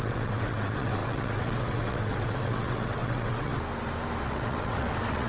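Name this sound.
traffic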